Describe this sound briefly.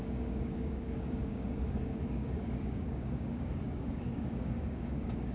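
Steady low road rumble of a vehicle driving on a highway, heard from inside the moving vehicle.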